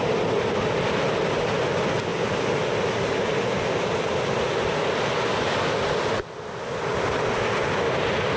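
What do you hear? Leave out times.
Indian Ocean surf breaking and washing up a sandy beach, with wind buffeting the microphone.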